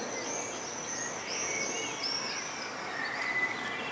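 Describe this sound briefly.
Songbirds chirping.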